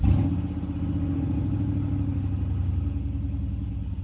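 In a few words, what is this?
car engine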